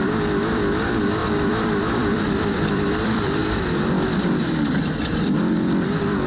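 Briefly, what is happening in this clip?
Trophy truck engine running hard, its pitch rising and falling continually as it revs up and down, over a steady rush of driving noise.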